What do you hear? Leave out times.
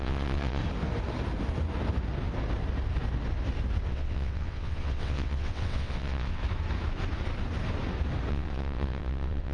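Freight cars of a long train (tank cars, covered hoppers, gondolas) rolling steadily past: a deep, continuous rumble of steel wheels on the rails.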